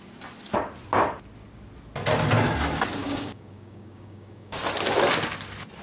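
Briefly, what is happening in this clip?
Kitchen handling sounds from food preparation.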